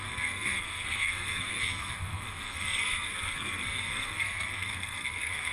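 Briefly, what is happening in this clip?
Wind rushing over the camera microphone with tyre noise from a mountain bike moving fast down a paved road.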